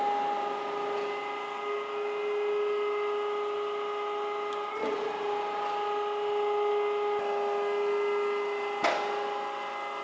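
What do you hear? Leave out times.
ELB 14" x 36" automatic hydraulic surface grinder running, a steady motor and hydraulic hum with a fixed whine.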